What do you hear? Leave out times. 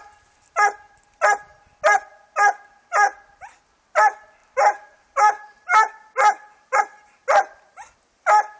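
Four-month-old black and tan coonhound pup barking treed at a caged raccoon.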